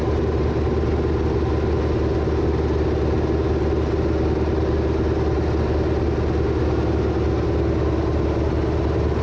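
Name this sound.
tractor engine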